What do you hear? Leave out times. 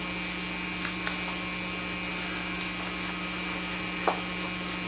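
Steady electrical hum with hiss, the noise floor of an old camcorder tape recording, broken by a few faint short clicks.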